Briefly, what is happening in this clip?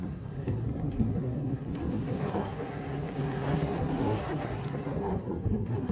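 Old Toyota Land Cruiser's engine running under load off-road, its revs rising and falling.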